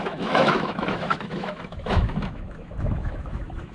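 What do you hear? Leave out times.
Men's voices talking and calling out on a small fishing boat, with wind rumbling on the microphone.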